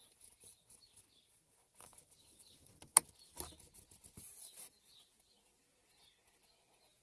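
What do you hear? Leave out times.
Felt-tip marker scratching and squeaking in short strokes on paper, quiet.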